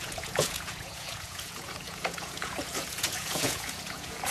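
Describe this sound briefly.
Water trickling and splashing as a fishing net is hauled and lifted through shallow pond water, with a few sharper splashes standing out.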